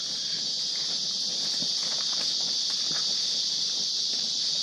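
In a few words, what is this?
insects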